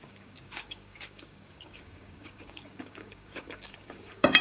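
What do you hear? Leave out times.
Close-miked eating: wet chewing of rice and beef, with a metal spoon scraping and clinking against a ceramic plate.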